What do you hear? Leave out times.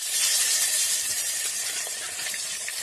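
Whole tomatoes frying in hot oil in a black iron wok.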